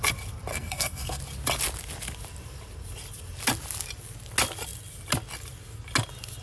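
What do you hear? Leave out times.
A metal digging blade stabbing and chopping into hard, dry soil to dig a planting hole.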